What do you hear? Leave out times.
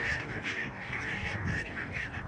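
A large flock of barnacle geese calling continuously, a dense chatter of many overlapping honks.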